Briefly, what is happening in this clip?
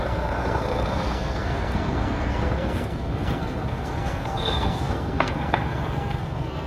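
Single-cylinder stationary diesel engine running steadily, belt-driving a sugarcane crusher.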